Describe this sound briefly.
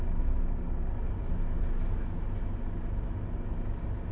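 Scania OmniLink single-deck bus heard from inside the passenger cabin: its engine running with a steady low rumble, quieter for a stretch.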